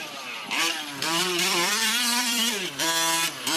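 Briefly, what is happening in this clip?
Small two-stroke gas engine of a 1/5-scale RC short course truck, revving up and down over and over as it is driven hard.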